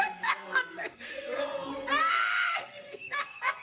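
People laughing and snickering in short bursts, with a long, high-pitched vocal squeal held for well over half a second about two seconds in.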